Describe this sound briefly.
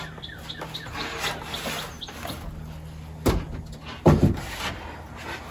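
Plywood box furniture knocking and thumping against the pickup's bed and tailgate as it is lifted in and set down, six separate knocks.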